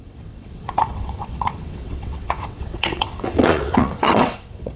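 Handling of a ride-on car's plastic gear-shift lever and its wiring connectors: scattered sharp clicks and short rustles as the plugs are tried in different orientations, a few louder ones about two and a half to four and a half seconds in.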